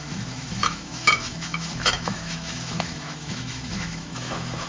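Gloved hands mixing and mashing spiced potato samosa filling in a bowl: soft squelching and rubbing, with a few light clinks against the bowl, over a low steady hum.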